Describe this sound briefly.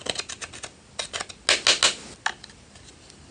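Thin metal tool scraping and picking eyeshadow powder out of the pans of a plastic makeup palette.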